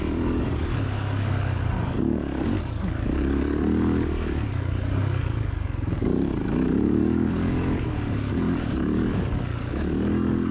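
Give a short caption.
Dirt bike engine being ridden hard on a trail.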